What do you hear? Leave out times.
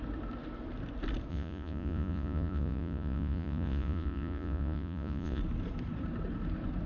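Wind rumbling on the microphone of a bicycle-mounted camera while riding, with the tyres rolling over pavement. A faint steady whine runs underneath, and a few light knocks come through at irregular moments.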